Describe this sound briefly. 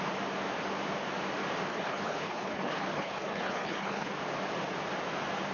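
Steady, even rushing noise of a Tohoku Shinkansen train running, with a faint low hum under it.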